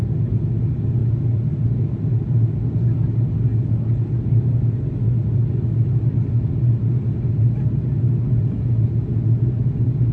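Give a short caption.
Steady low rumble inside a jet airliner's cabin in flight: engine and airflow noise heard at a window seat, unchanging throughout.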